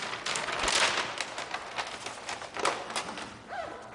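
A large sheet of paper rustling and crinkling as it is handled and hung up, in irregular crackles with the loudest about a second in.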